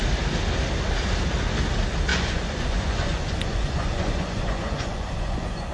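Freight train of flat wagons carrying lorries rumbling across a long concrete river bridge, wheels clacking over the rail joints, as the last wagons and the brake van pass. The rumble eases a little near the end.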